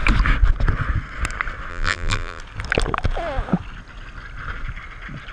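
Seawater sloshing and gurgling around a waterproof camera held at the waterline, with scattered splashes, knocks and clicks as the lens dips in and out. There is a loud rumble of handling at the start and a sharp splash near the end.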